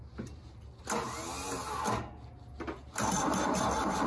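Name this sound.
car starter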